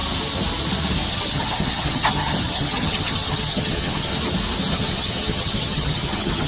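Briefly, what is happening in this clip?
Garden hose spray nozzle running full, a steady high-pitched hiss of rinse water washing soap off an RV roof.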